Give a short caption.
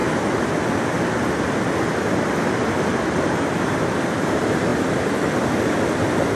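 Rushing whitewater of a creek in flood.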